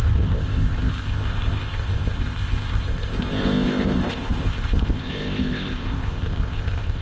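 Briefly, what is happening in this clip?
Car-carrier truck's diesel engine running with a steady low rumble.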